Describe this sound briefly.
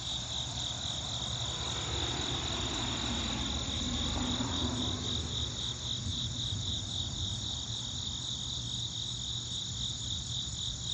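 Crickets chirping in a steady, evenly pulsing chorus over a low steady hum.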